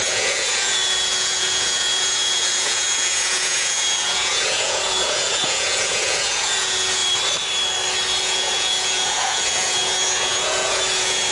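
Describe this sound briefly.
Black & Decker PAV1205 12-volt handheld car vacuum running with a steady high whine while its nozzle rubs along the floor carpet.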